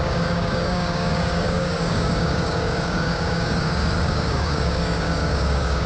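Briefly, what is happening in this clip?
Vivitar 360 Sky Eye View quadcopter's motors and propellers whining steadily in flight, heard close up from a GoPro mounted under the drone.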